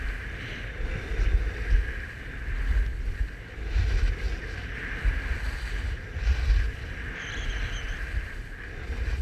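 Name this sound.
skiing wind noise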